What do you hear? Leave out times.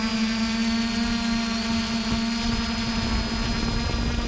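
3DR Iris+ quadcopter's electric motors and propellers humming steadily, heard from the camera on board.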